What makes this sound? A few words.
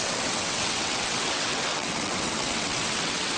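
sea waves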